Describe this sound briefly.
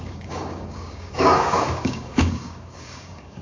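A few scattered light taps and knocks of dishes and utensils being handled at a meal of bharta, dal and roti.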